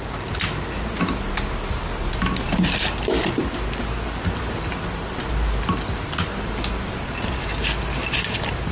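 Pieces of cut okra dropped by hand onto fish and vegetables in a glass baking dish, landing with soft scattered taps, the two most distinct about two and a half seconds in.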